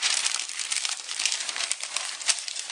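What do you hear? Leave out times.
Sheets of packing paper rustling and crinkling as they are folded around picture frames. The crinkling comes in bursts.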